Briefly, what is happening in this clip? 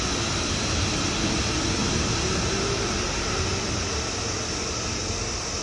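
Hankyu Railway electric commuter train at a station.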